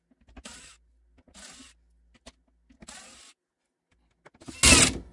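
Cordless drill/driver running in three short bursts, backing out loose cabinet hinge screws, followed by a loud knock near the end.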